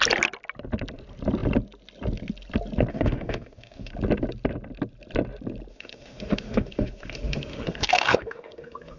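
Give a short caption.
Muffled water sloshing and gurgling around an action camera in its waterproof housing, carried underwater while a snorkeler swims with fins. It comes in uneven surges, with scattered sharp clicks and crackles.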